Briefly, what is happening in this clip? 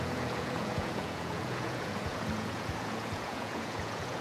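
Steady rush and babble of a shallow stream flowing over stones.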